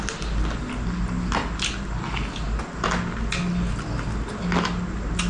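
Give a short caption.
Close-miked chewing and wet smacking of a person eating curried chicken leg by hand.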